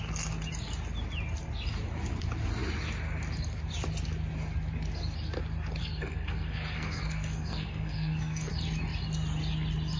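Norwich terrier gnawing a pork shoulder bone: scattered faint clicks and scrapes of teeth on bone, with one sharper click near the end. Birds chirp in the background over a steady low hum.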